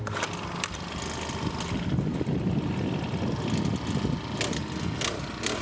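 Small gasoline engine of a General one-man earth auger running steadily while the auger bores a post hole, with a few sharp clicks scattered through.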